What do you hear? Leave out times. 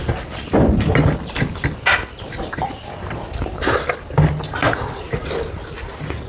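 Mouth sounds of two people eating rice by hand, with chewing, lip-smacking and wet bites in irregular short bursts, and fingers working rice against steel plates.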